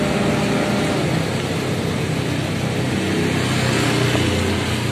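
A motor vehicle's engine running steadily, swelling slightly in loudness about four seconds in.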